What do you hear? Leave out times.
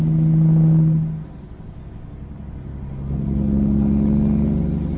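Kenworth semi truck's diesel engine through loud straight pipes, pulling through the gears.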